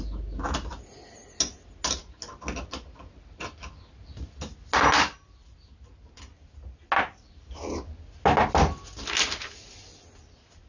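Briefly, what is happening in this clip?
Scattered metallic clicks, clinks and knocks as a ring spanner works the brake lever pivot nut off a Honda CB750 front brake master cylinder and the lever and spanner are set down.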